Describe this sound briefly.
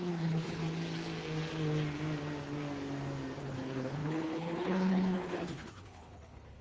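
Dodge Ram diesel pickup pulling a weight-transfer sled at full throttle.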